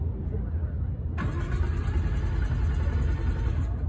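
Mazda RX-7 engine being cranked over by its starter on a cold start: a rapid, even, churning sound that begins about one and a half seconds in and stops just before the end without the engine catching.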